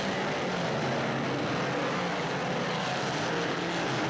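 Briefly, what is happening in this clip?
Several big-block V8 dirt modified race cars racing together, their engines making a loud, steady drone whose pitch wavers as cars rise and fall on the throttle around the track.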